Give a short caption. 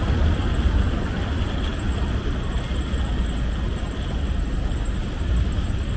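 City street ambience: the steady rumble of road traffic.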